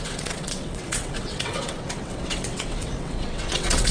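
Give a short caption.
Dry twig kindling crackling in a metal barbecue grill as the fire catches, with scattered sharp clicks and pops.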